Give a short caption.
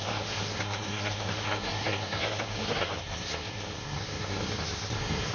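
Caterpillar crawler bulldozer's diesel engine running under load, with the clank of its steel tracks and rock crunching beneath them as it works down a rubble slope.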